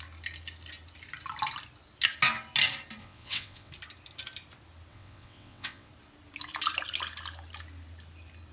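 Sorrel drink ladled and poured over ice cubes in a glass, splashing and dripping in three spells, about 1 seconds in and again about 6 seconds in after the first, with quieter dripping between.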